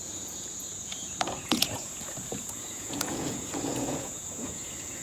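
Steady high-pitched buzz of an insect chorus, with a few faint knocks about one and a half seconds in.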